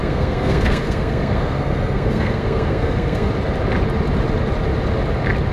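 Steady low road and engine rumble of a car driving, heard from inside the cabin through a dashcam microphone, with faint light ticks about every second and a half.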